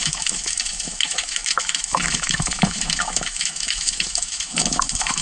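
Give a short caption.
Underwater sound picked up by a camera below the surface: a constant crackle of sharp clicks.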